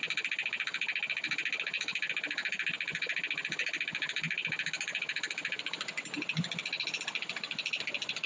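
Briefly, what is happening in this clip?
Handheld electric vibrating tool with a round metal head, pressed against a child's cheek and running steadily with a fast, even rattling buzz.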